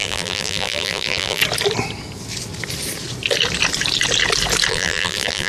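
Brush-on chrome paint being poured from a small bottle into a small aluminium tin. It makes a faint trickle with light clicks of bottle and tin, busier from about three seconds in.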